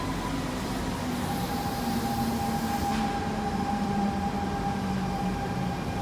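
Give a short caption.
Siemens C651 electric multiple unit moving along the platform. Its drive gives a whine of several steady tones, the lower one sliding slightly down in pitch.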